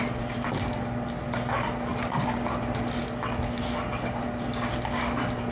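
Dog giving short whimpers and snuffles while playing with a cat, mixed with soft scattered taps and scuffles of paws and muzzle. A steady low hum runs underneath.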